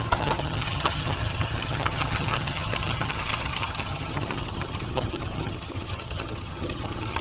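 Bicycle freewheel ticking in short runs of fast clicks as the rider coasts, over the low rumble of tyres rolling on a gravel path.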